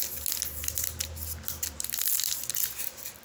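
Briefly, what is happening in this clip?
A hobby pack of Panini Brilliance basketball cards being torn open.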